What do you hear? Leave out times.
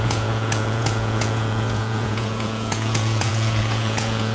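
Paintball markers firing many shots in rapid, irregular strings over a steady low hum.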